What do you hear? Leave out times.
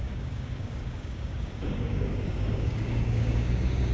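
City street traffic: a steady wash of passing vehicles. It becomes louder.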